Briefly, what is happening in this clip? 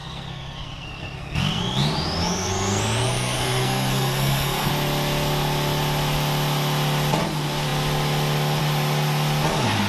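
Drag-racing pickup truck doing a burnout: the engine revs up and is held steady at high revs with the rear tyres spinning.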